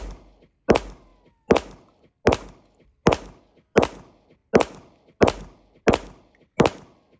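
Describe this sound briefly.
Glock 49 9mm pistol firing standard ball ammunition.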